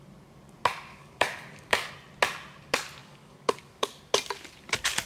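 Batoning dry hardwood with a large fixed-blade bushcraft chopper knife: a wooden baton knocks the blade down into the wood, with sharp knocks about two a second and a quicker, rougher run of knocks near the end.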